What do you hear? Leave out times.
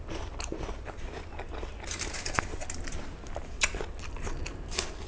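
Close-miked biting and chewing of crisp Fuji apple slices: many sharp, irregular crunches as the apple is bitten and chewed.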